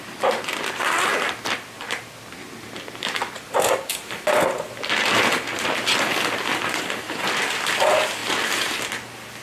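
Plastic zipper storage bag crinkling and rustling as it is handled and fabric is taken out of it, with a couple of sharp snaps about three and a half to four and a half seconds in. The rustling stops about a second before the end.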